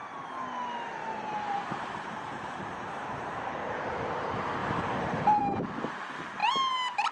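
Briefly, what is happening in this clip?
Emergency vehicle sirens passing close by in a run of short cuts.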